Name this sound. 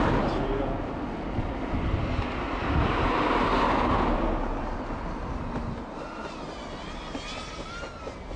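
car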